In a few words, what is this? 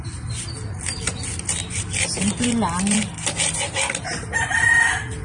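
rooster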